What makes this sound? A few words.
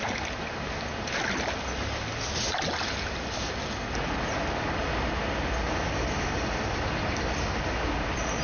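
fish splash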